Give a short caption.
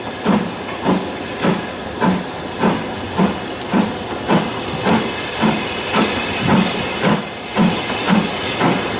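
BR Standard Class 5 steam locomotive 73082 Camelot working a train.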